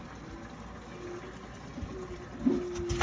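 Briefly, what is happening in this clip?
Kitchen knife cutting peeled potatoes on a wooden chopping board.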